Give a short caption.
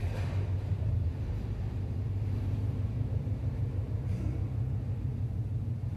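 Toyota 86's 2.0-litre flat-four engine running at idle through an aftermarket exhaust, a loud, steady low throb with voices in the background.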